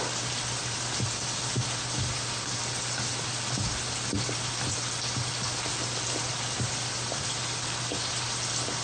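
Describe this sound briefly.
Wire whisk stirring thick cornbread batter in a ceramic bowl, wet stirring with irregular clinks of the wires against the bowl.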